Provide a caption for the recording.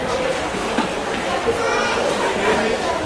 Soundscapes > Urban
Eindhoven public library, point 4 / / / 11:00 - 11:05 . ...Wednesday November 12 2025!! Recorded with my ZOOM H5 Frequent sounds: Sounds from the cafe bleeding through, conversations, giggles and chairs shuffling.
field, ambient, atmophere, recording